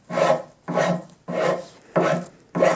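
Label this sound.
file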